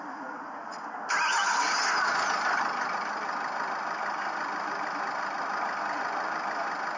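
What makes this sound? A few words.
car engine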